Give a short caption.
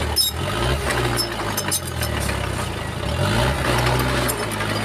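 Crawler bulldozer's diesel engine working steadily.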